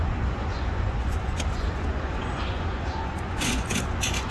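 Steady low wind rumble on the microphone, with two sharp clicks about three and a half seconds in and again half a second later as a rider panel is hooked onto a metal yard-sign frame.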